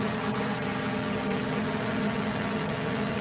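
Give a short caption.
Quadcopter's electric motors and propellers running in flight, a steady multi-tone hum from the onboard camera with rushing air noise underneath.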